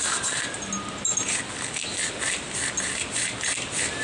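Dry fennel seeds rubbed and crushed between the fingers: a faint, irregular crackling rustle, with one sharper click a little over a second in.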